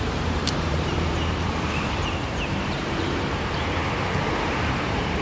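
Wind buffeting the microphone as a steady hiss and low rumble, with a sharp click about half a second in and a few faint, short bird chirps around the middle.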